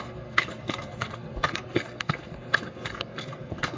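Wirehaired dachshund lapping water from a stainless steel bowl, a steady run of wet laps about three a second.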